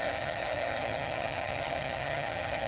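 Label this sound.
machine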